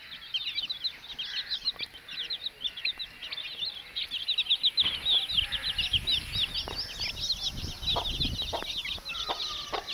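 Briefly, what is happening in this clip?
A brood of chicks peeping nonstop in many overlapping high chirps, with a hen's short clucks breaking in now and then.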